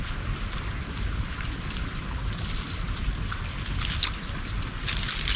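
Meltwater trickling and dripping from melting ice: many small scattered drips and ticks, with a brief louder spell of trickling about four and a half seconds in, over a steady low rumble.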